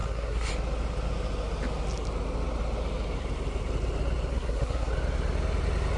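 Harley-Davidson V-twin cruiser engine running steadily while the motorcycle is ridden along, getting slightly louder in the second half.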